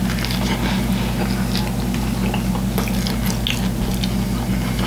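A person biting into and chewing a chopped cheese sandwich, with faint scattered wet mouth clicks, over a steady low hum.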